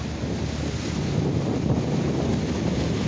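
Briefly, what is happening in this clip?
Wind rushing over the microphone, over the steady low rumble and water wash of a moving river boat.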